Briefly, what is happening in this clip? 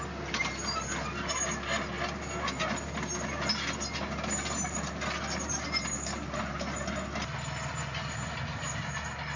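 Komatsu D41PX crawler bulldozer's diesel engine running steadily under load as it pushes soil.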